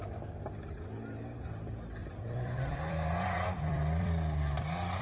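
Off-road 4x4 engine revving hard under load, its pitch rising and falling as the throttle comes on and off, growing louder from about halfway through.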